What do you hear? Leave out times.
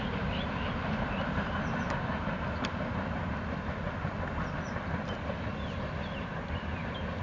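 Union Pacific freight train rolling away, the steady rumble and rattle of its wheels on the rails slowly fading as the last cars pass.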